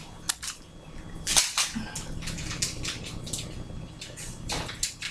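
A utensil scraping and clicking against a skillet as noodles and scrambled eggs are stirred: an irregular run of sharp clicks and short scrapes over a low steady hum.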